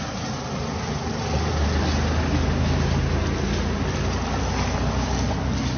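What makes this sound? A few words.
engine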